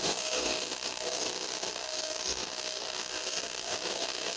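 18-volt cordless impact wrench run at full throttle, hammering steadily on the flywheel nut of a Yamaha Raptor 700 crankshaft; the impacts seat the flywheel down on the crankshaft taper. It starts abruptly and cuts off near the end.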